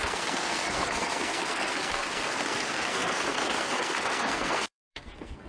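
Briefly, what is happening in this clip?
Small mountain stream rushing and splashing down over granite boulders in a steady, loud wash.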